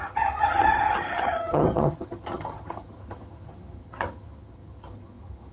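A rooster crows once, a pitched call of about a second and a half that drops in pitch at the end. As the crow ends there is a loud thump, followed by a few faint knocks.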